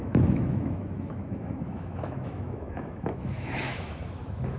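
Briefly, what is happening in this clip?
Fireworks and firecrackers going off around the town: about seven sharp bangs at irregular intervals.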